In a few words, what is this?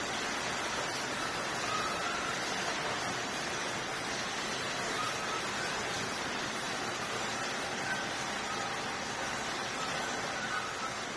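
factory machine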